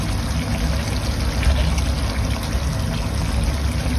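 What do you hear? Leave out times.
Adobo sauce simmering in a frying pan on a gas stove, a steady bubbling.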